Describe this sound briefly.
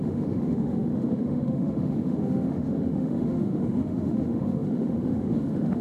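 Airbus A320 cabin noise in flight shortly after takeoff: the steady, even drone of engines and rushing air heard from a window seat, with a faint steady hum above it.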